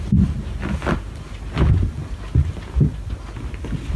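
Two cats wrestling on a rug: a handful of soft thumps and scuffles as their bodies and paws hit the floor, the loudest about a third of a second in.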